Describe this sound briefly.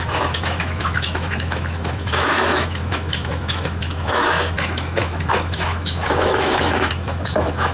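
A person eating: close chewing and small clicks, with a few louder short bursts, over a steady low hum.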